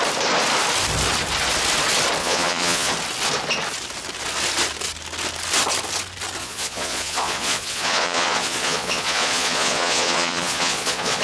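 Large paper posters and photo prints being ripped off a wall and crumpled, a long run of tearing and crinkling that stops near the end.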